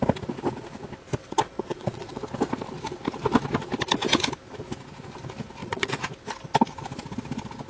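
Screwdriver driving M3 countersunk bolts straight into a 3D-printed plastic frame: faint, irregular small clicks and scrapes, with several quick runs of clicks.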